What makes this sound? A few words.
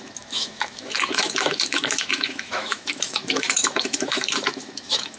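stirring dough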